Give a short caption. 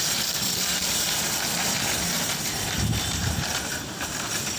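A child's bicycle with training wheels rolling over tiled paving: a steady rolling noise with scattered clicks.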